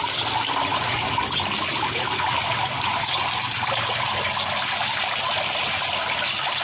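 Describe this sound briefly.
Running water trickling and splashing onto raw chicken pieces in a wicker basket as hands rub and rinse them, a steady wash of water with small wet handling sounds.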